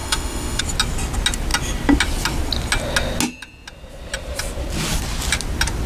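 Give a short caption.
Ansonia antique porcelain mantel clock ticking steadily.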